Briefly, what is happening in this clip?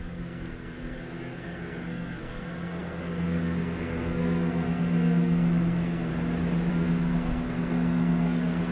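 Leaf blower running just outside the window, heard from indoors.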